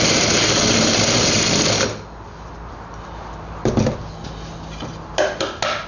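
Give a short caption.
Makita cordless drill running at speed, boring a spade bit through a wooden board.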